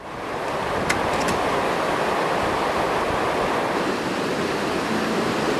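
Mountain waterfall: a steady rush of falling and splashing water that fades in at the start. A short sharp tick about a second in is followed by two fainter ones.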